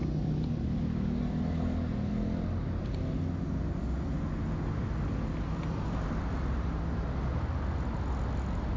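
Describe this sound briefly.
Road traffic: engines of passing vehicles running over a steady low rumble, their pitch rising and falling as they speed up and slow down.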